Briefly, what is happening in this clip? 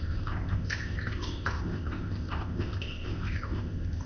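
Close-up mouth sounds of chewing grilled rice with baby squid, with many short wet clicks and a little crunch throughout. A steady low hum runs underneath.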